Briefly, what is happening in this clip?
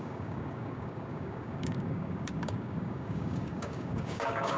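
Steady outdoor background noise.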